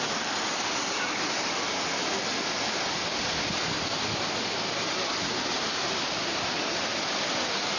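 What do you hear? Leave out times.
Steady, even hiss of falling rain.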